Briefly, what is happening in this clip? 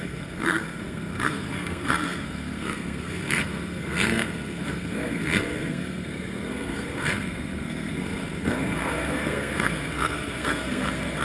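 A field of motocross bikes revving at the starting gate in short, sharp blips.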